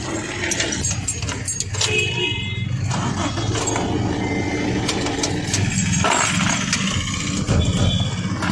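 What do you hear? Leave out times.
Clicks and clinks of the key being worked in a Honda Amaze's freshly repaired ignition lock.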